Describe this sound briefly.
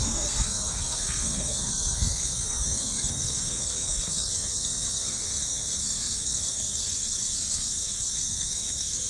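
A steady high-pitched hiss with no change in level, over faint sloshing of water and wet rubbing as a baby monkey is lathered in a sink of soapy water.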